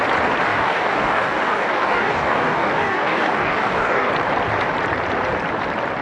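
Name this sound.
crowd applause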